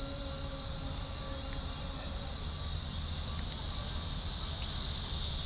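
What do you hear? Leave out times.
A steady, high insect chorus, typical of summer cicadas, over a low rumble underneath.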